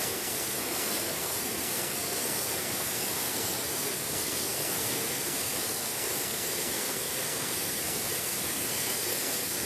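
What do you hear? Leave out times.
Wide waterfall pouring into a pool below: a loud, steady rush of falling water that does not let up.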